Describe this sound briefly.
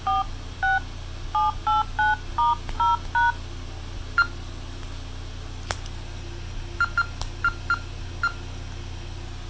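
TCL LX smartphone's dial pad playing DTMF keypad tones as a phone number is keyed in.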